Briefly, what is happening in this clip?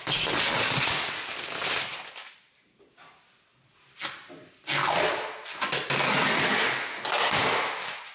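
Clear protective plastic film being peeled off a new kitchen worktop, crackling and crinkling in several pulls with short quiet pauses between.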